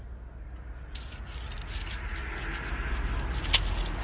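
Dry leaves and grass rustling and crackling as a cat gets up and steps through them close to the microphone, growing louder from about a second in, with one sharp click near the end.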